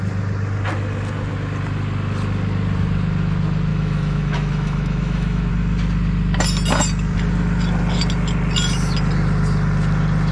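Pickup truck engine idling steadily, with a few metallic clinks, the loudest about six and a half seconds in.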